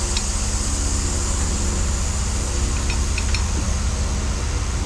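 Steady machine hum with a low drone, like a shop fan running, with a few faint light clicks of a steel accessory bracket being positioned against the engine's front, about half a second in and again around three seconds in.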